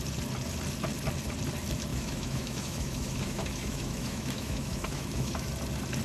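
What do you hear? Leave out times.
Chicken breast sizzling steadily as it sears in melted butter and bacon fat in a frying pan.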